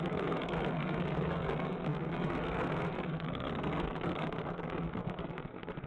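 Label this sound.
luge cart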